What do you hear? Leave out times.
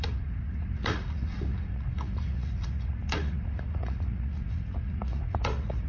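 Scattered small clicks and ticks of a precision screwdriver turning out the tiny screws of a laptop's rear vent cover, at irregular intervals over a steady low hum.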